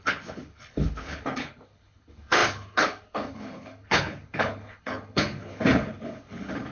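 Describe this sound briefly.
Aluminium step ladder clanking and knocking as it is moved and climbed: an irregular series of sharp knocks.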